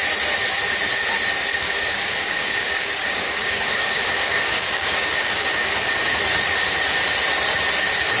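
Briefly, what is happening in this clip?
Horizontal band sawmill running steadily: a constant high hiss with a steady thin whistle-like tone over it, with no change in load.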